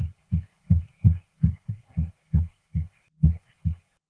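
A rapid run of short, low thumps, about three a second, over a faint steady hum.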